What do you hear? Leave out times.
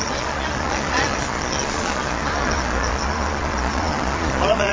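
Street ambience: a steady low rumble of road traffic under the background chatter of several people.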